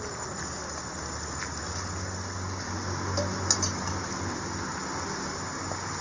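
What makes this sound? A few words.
cooking pot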